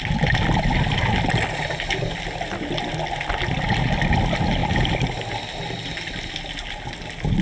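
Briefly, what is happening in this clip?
Water heard underwater through a camera.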